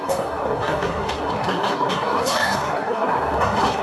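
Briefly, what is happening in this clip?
Stainless-steel LHB passenger coaches rolling past at speed: a steady rumble of wheels on rail, with irregular clatter over the joints and a few brief high-pitched metallic squeaks from the wheels.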